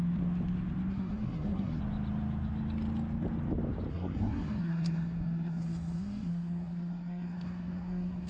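A motor vehicle's engine running steadily. Its pitch climbs slowly, drops suddenly about four seconds in, then holds before fading near the end. Two sharp ticks come about midway and near the end.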